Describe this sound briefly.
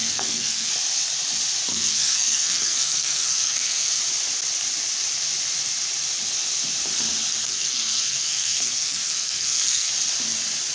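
Diced zucchini, onion and baby corn frying in oil in a pan, stirred with a wooden spatula.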